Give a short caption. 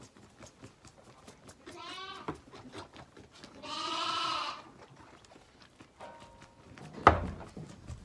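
Zwartbles lambs bleating at bottle-feeding time.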